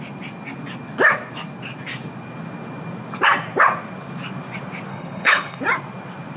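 Pug puppy barking: five short, sharp barks, the second and third close together, the last two close together with the final one weaker.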